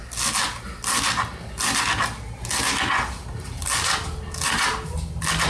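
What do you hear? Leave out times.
Kitchen knife mincing fresh coriander on a wooden cutting board.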